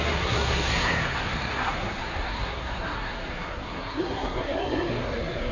Kaifeng Rd., Xinxing Dist., Kaohsiung City - Traditional market
Traditional market, Traffic sound
Binaural recordings, Sony PCM D100+ Soundman OKM II
Kaohsiung City, Taiwan, March 2018